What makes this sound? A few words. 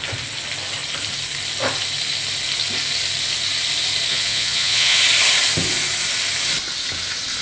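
frying pan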